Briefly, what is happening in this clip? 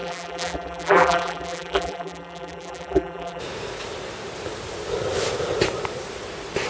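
Handling noise from a camcorder being moved by hand.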